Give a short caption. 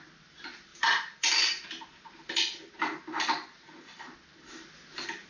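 Metal light bracket and bolt hardware clinking and clicking as it is fitted between the handle brackets of a drum floor sander: a string of light taps and knocks.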